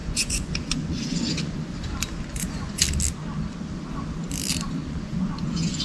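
Fishing reel giving short, irregular bursts of faint high-pitched clicking while a hooked bass pulls against the bent rod.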